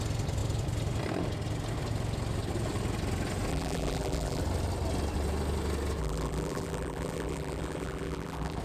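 Classic sports car engines running at low revs as the cars drive slowly in, the engine sound swelling a little around the middle. A brief sharp knock a little under one and a half seconds in.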